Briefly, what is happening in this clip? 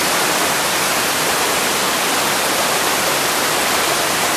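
Waterfall pouring down a rock face into a plunge pool: a steady, unbroken rush of falling water, more hiss than rumble.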